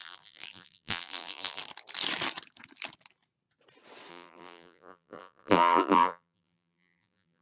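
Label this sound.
card pack wrapper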